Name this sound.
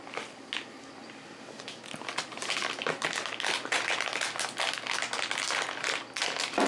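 plastic packet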